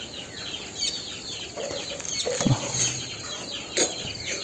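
Chickens: many quick, high, falling cheeps with a short low cluck about two and a half seconds in, and a sharp click about four seconds in.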